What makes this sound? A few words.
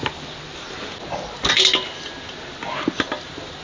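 rooster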